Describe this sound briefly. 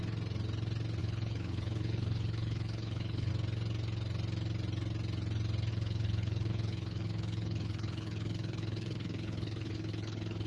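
Engine of a motorized wooden outrigger boat running steadily under way, a constant low hum, with water rushing along the hull.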